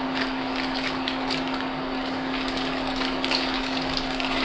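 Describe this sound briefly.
A plastic Oreo biscuit wrapper crinkling and crackling as it is squeezed and shaken to tip crushed biscuit into a pan of noodles, with a wooden spatula scraping in the pan, over a steady low hum.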